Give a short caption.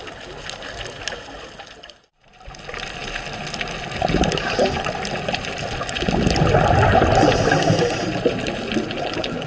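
Underwater scuba-dive sound.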